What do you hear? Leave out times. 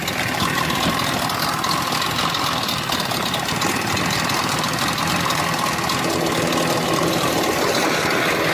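Motorboat engine idling steadily, mixed with wind and water noise.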